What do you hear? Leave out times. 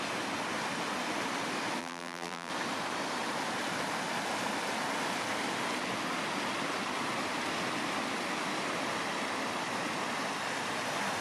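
Steady rushing of flowing water, an even, unchanging noise with no rise or fall.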